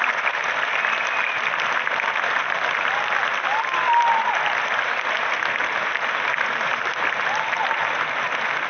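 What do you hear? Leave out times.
Large audience applauding steadily throughout, with a few brief voices heard over the clapping.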